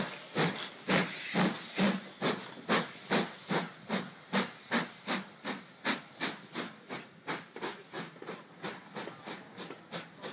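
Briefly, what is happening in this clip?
LMS Stanier 'Mogul' 2-6-0 steam locomotive No. 42968 starting away with a train: steam hissing.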